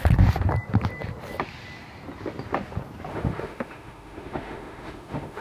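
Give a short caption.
Handling noise from a covered phone: knocks and rubbing right on the microphone.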